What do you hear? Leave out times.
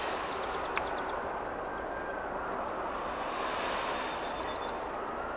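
Steady distant engine rumble.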